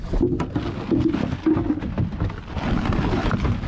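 Rumbling, crackling handling noise with scattered knocks as gear on a small boat is moved about, and wind buffeting the microphone.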